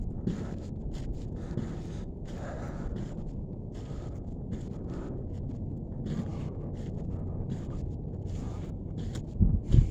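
Steady low outdoor background noise, heard through a phone's microphone while walking along a path, with a brief thump just before the end.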